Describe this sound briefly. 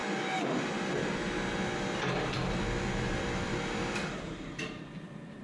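Electric-hydraulic pump motor of a JD2 tube bender running steadily while it bends a roll-cage tube to 25 degrees.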